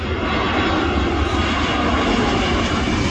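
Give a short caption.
Airbus A320-family twin-jet airliner on final approach with its landing gear down, passing low overhead.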